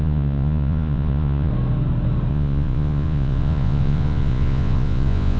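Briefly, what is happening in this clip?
Side-by-side UTV engine, a Kawasaki Teryx KRX 1000's parallel twin, running under way.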